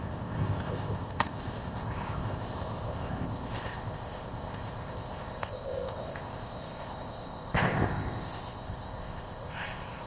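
A single sharp, loud bang about seven and a half seconds in, with a brief ring after it, over the rustle of footsteps through dry grass.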